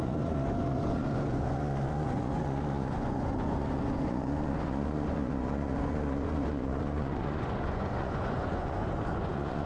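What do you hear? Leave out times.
Go-kart engine running under way, heard from on board, its pitch rising and falling repeatedly as the kart speeds up and slows.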